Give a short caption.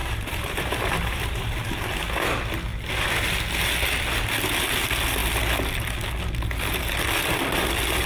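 Thin clear plastic bag crinkling and rustling as it is worked and pulled off an RC scale crawler truck, with a few sharp knocks along the way.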